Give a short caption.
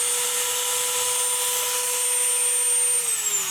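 Dremel rotary tool with a cutoff wheel cutting into a Saturn's plastic intake manifold, its motor whine wavering up and down as the wheel bogs in the plastic.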